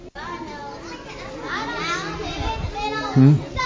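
Several children calling out answers at once, their voices overlapping. A man says a brief "hmm?" near the end.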